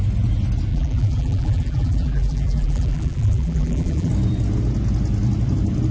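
Car engine running at a steady idle, a low rumble that holds even.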